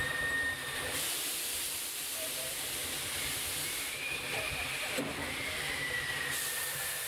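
Steam hissing in a steam locomotive's cab: a loud high hiss comes in about a second in and cuts in and out over a steady low rumble. A faint whistling tone drifts up and down beneath it, and there is a single knock about five seconds in.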